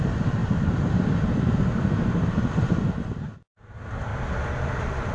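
Steady low rumble of a vehicle engine, heard from inside the vehicle. It cuts out completely for a moment about three and a half seconds in, then resumes.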